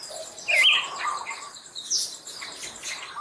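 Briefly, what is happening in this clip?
Wild birds chirping: short high calls scattered throughout.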